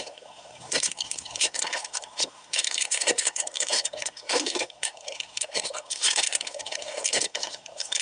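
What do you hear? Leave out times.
Irregular sharp metallic clinks and clicks of steel mower blades and the blade-change lever knocking against the steel discs of a disc mower as the blades are swapped and set down.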